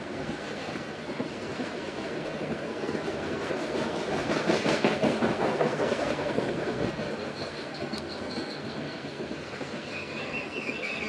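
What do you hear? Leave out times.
Long freight train of tarp-covered gondola cars rolling past: a steady rumble and clatter of steel wheels on the rails that swells and eases as cars go by.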